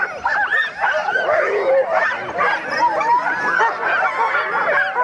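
Harnessed sled dogs barking and yelping together in a dense, unbroken chorus of many overlapping voices. It is the excited noise of a team hooked to the gangline and waiting to run.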